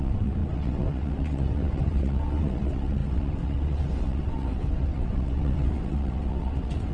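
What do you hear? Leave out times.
City route bus running along a street, heard inside the cabin from the front.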